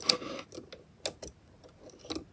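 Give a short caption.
Handling noise from a diecast model reach stacker being moved and turned by hand on its plastic display base.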